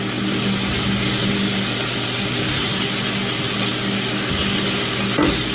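Salo (pork fat) sizzling steadily in a frying pan, with a low steady hum underneath. A single sharp knock comes about five seconds in.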